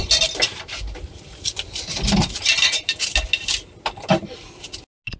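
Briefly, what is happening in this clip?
Metal bike parts knocking, clinking and rattling as a motorized bicycle frame is handled and lifted off a workbench.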